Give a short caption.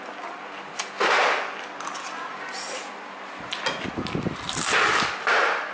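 Eating sounds close to the microphone.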